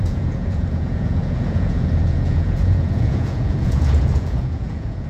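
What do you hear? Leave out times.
Scania K230UB city bus under way, heard inside the cabin from the rear seats near its rear-mounted engine: a steady low engine drone with road noise and faint rising and falling whines.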